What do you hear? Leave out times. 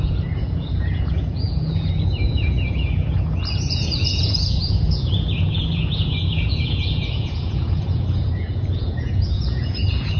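Songbirds singing in the open, many short repeated chirps and trills on and off, over a steady low rumble.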